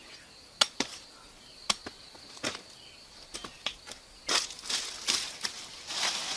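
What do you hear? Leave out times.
Scattered sharp snaps and knocks as banana stalk pieces are handled and dropped.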